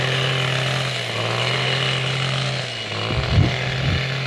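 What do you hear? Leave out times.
A small engine running steadily.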